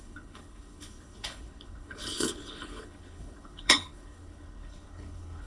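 A metal spoon clinking a few times against a ceramic soup bowl, with soft chewing between; the sharpest clink comes about four seconds in.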